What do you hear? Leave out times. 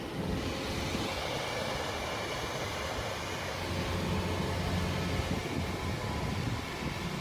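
Kubota crawler combine harvester's diesel engine running steadily under load as the machine drives.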